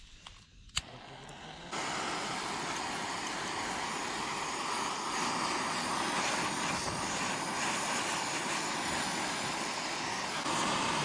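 Handheld butane blow torch jetting a steady hissing flame onto charcoal to light it. The hiss starts about one and a half seconds in, just after a sharp click, and gets louder near the end.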